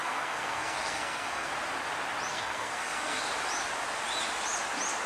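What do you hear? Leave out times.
Outdoor park ambience: a steady rushing background noise with small birds chirping high over it in short, repeated calls.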